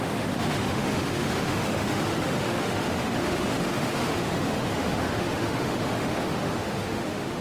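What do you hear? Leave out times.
Recorded ocean surf.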